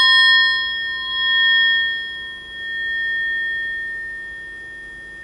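Metal orchestral triangle ringing out undamped from a single strike, several high tones fading slowly and swelling and dipping in level as they die away.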